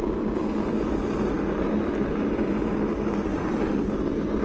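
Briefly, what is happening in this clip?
Handheld butane kitchen torch (crème brûlée torch) flame burning steadily as it is played over a brass alcohol-stove burner.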